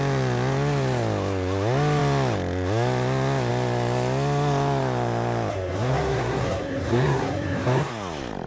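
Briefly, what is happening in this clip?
Two-stroke chainsaw cutting through dead plum wood.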